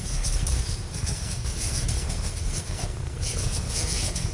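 Felt-tip marker writing a word in cursive on a sheet of paper: faint, quick, irregular scratching strokes.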